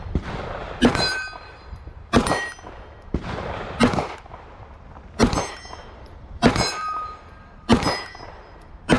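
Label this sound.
gunshot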